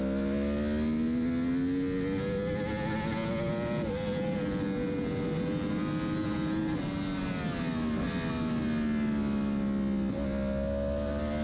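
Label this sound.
motorcycle engine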